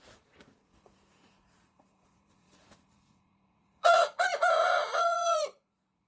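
A rooster crows once, about three and a half seconds in: a loud cock-a-doodle-doo under two seconds long, a few short broken notes and then a long held note that drops in pitch as it ends.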